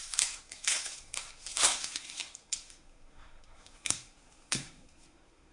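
Football trading cards and foil pack wrappers being handled: irregular crinkling and rustling with a few sharp clicks, the loudest about one and a half seconds in.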